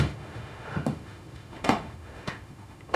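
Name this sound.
handled objects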